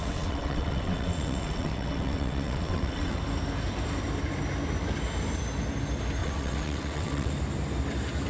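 Freight train passing at speed: diesel locomotives running as they go by, then covered hopper cars rolling past with a steady rumble of wheels on rail. A thin, high wheel squeal rides over it.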